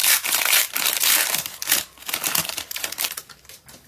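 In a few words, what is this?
card pack wrapper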